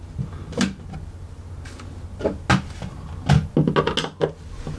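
Scattered clicks and light knocks of hand work on a wall panel, as a screwdriver is turned in the panel's screws; the sharpest knocks come about two and a half and three and a half seconds in, with a quick cluster of small clicks just after.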